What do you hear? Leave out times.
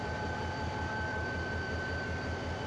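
Diesel locomotive standing and idling: a steady, rapidly pulsing low engine throb with steady high whines over it.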